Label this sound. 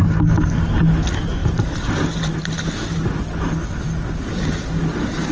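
wind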